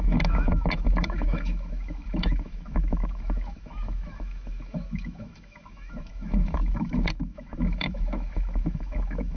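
Kayak paddling heard from a camera on the bow of a plastic kayak: paddle strokes dipping and splashing in the water, with scattered sharp taps and drips, the loudest about half a second in and again near the end.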